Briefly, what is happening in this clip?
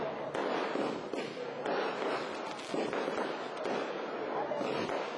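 Aerial fireworks going off in rapid succession, a continuous run of bangs and crackles with no pause.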